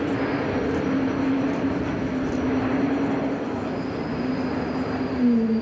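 Embraer E195-E2 airliner flying past, its two Pratt & Whitney PW1900G geared turbofans giving a steady rushing jet noise with a low, even hum. A bit over five seconds in, the hum grows louder and dips, then rises again in pitch.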